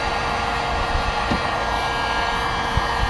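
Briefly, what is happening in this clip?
A 1500-watt electric heat gun running steadily, its fan blowing with a whine of several steady tones.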